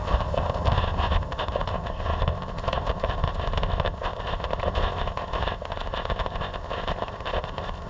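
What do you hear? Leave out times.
Steady wind rush and low buffeting rumble on the microphone of a camera mounted on a moving racing bicycle, mixed with tyre noise on the asphalt.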